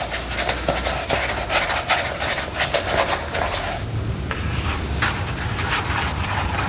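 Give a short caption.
A small glue brush scratching over the rough flesh side of leather in quick, short strokes, spreading contact cement.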